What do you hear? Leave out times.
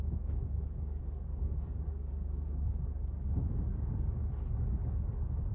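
Fishing boat's engine running with a steady low drone, with wind buffeting the microphone and a few faint knocks.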